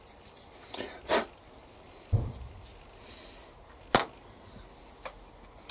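Scattered small clicks and taps as tiny model-kit parts and hobby tools are handled and set down on a workbench, with a dull thump about two and a half seconds in and a sharp click a couple of seconds later.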